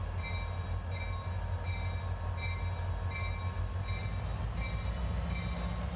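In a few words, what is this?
locomotive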